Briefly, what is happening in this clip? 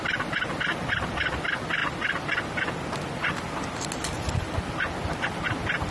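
Chukar partridges calling.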